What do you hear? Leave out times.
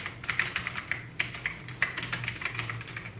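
Continuous fast typing on a backlit mechanical keyboard with round, typewriter-style keycaps.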